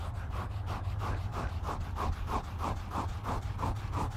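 Fingers scratching quickly back and forth over a draft horse's hair coat, a rhythmic rubbing at about four strokes a second.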